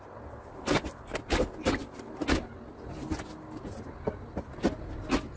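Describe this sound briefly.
Several sharp knocks and clunks.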